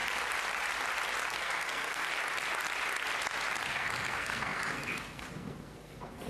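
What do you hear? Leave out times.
Audience applause: a few scattered claps.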